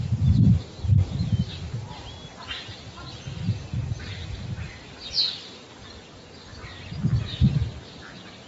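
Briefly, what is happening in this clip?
Small birds chirping faintly throughout, broken by irregular low rumbles of wind on the microphone.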